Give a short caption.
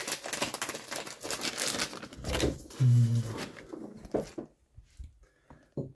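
A pack of mandolin strings being opened by hand.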